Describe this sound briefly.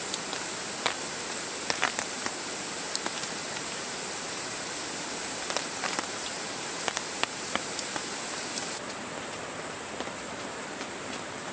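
Steady rain falling on a tent, a hiss with scattered sharp ticks of single drops.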